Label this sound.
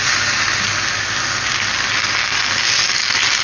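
sizzling food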